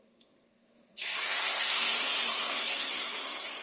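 Hot oil with roasted cumin and fenugreek seeds sizzling loudly as a curd and moong dal batter is poured into the pan. The sizzle starts suddenly about a second in and slowly dies down.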